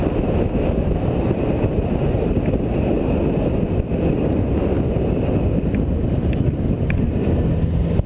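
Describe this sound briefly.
Motorcycle riding at road speed, heard from a camera mounted on the bike: a steady rush of wind on the microphone over the engine's running noise.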